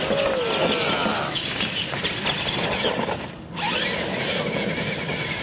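Radio-controlled monster trucks' electric motors and gearboxes whining, the pitch gliding up and down as the throttle changes, over a steady rushing noise. The sound drops briefly about three and a half seconds in.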